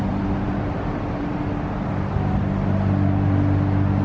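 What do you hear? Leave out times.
Steady low droning hum of large ship machinery: several held low tones under an even rushing noise.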